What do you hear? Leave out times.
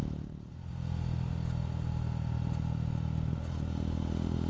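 Suzuki Gixxer 150's single-cylinder four-stroke engine running under way on the road.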